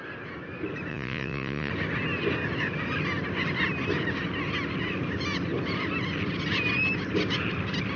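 A huge flock of migrating shorebirds calling together: a dense chorus of many overlapping short, chirping calls, with a steady low rumble beneath.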